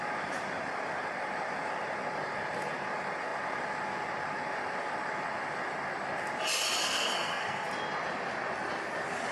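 Noto Railway NT200-series diesel railcar idling steadily at the platform. About six and a half seconds in there is a sudden sharp hiss of compressed air from its pneumatic system, fading within about a second, as it readies to depart.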